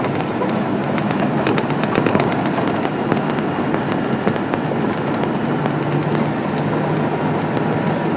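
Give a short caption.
A game-drive vehicle driving along a rough dirt bush track: a continuous dense crackling rattle and noise, with a low engine drone that comes and goes.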